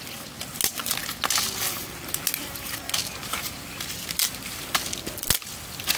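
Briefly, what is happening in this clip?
Dry sticks and twigs snapping and knocking as they are handled and broken by hand: several sharp cracks.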